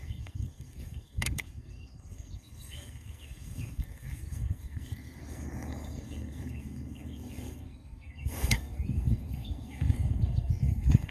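Open-air background: a steady low rumble, faint bird chirps, and two sharp clicks, about one and a half seconds in and about eight and a half seconds in.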